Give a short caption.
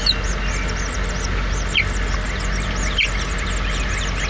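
House finch chicks in the nest cheeping.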